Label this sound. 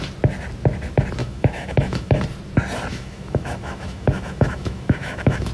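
stylus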